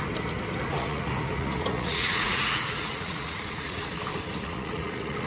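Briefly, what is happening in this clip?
Large woks of fish deep-frying over gas burners: a steady sizzle and burner noise.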